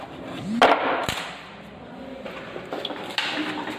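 Handling noise: knocks, scrapes and clicks as switchboard panels and frames are picked up and set down. The loudest knock comes about half a second in, with a few sharper clicks near the end.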